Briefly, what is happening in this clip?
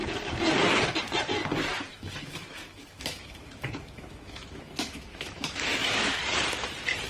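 A cardboard shipping box being cut and torn open.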